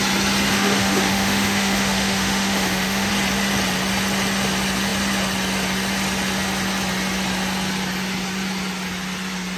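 Countertop blender running steadily, its motor humming as it purées soaked puppy kibble and water into a thin mush. The level eases slightly near the end.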